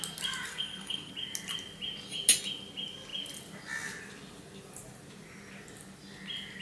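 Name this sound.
bird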